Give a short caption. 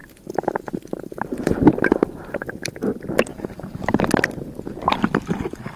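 Sea water sloshing and gurgling around an action camera as it dips in and out of the surface, muffled underwater, with irregular surges and short splashes.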